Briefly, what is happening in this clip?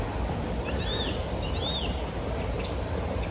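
Steady wind rumble on the microphone, with small birds chirping.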